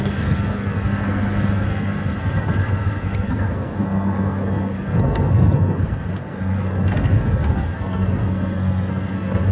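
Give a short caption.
Road noise inside a car driving on a concrete highway: a steady drone of tyres and engine.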